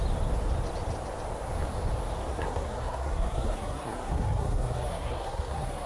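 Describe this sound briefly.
Outdoor countryside ambience: a steady high-pitched hum that swells and fades slowly, short fast chirps and trills now and then, and a low uneven rumble underneath.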